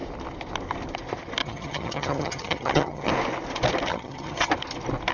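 Heard from inside a car's cabin, violent storm wind blows around the car, while rain and flying debris pelt the windshield and body in many sharp, irregular knocks and cracks.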